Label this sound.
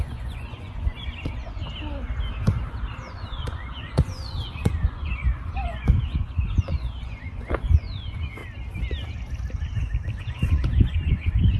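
birds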